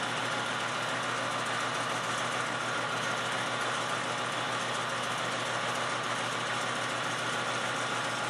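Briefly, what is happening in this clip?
Metal lathe running steadily, with a parting tool fed slowly into the spinning threaded bolt to cut it off; an even machine hum with a few constant tones.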